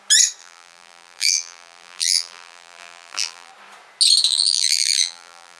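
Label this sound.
lovebird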